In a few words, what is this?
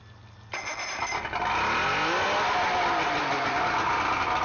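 outboard motor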